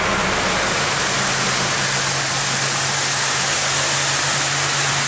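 Tractor engine running steadily while grain pours out of a raised tipping trailer, a loud rushing hiss over the engine's low hum.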